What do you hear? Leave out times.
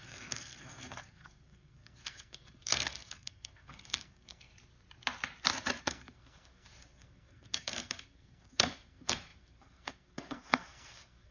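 Clear packing tape being peeled and ripped off a cardboard shipping box in many short, irregular tearing bursts, with the box shifted about between them.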